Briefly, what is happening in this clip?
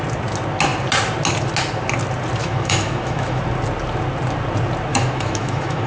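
A hand mixing and kneading minced chicken mixture in a glass bowl: soft squishing with a few sharp clicks against the glass, over a steady low hum.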